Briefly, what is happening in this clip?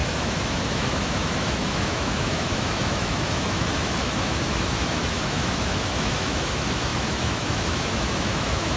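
Waterfall and whitewater rapids rushing through a rock gorge.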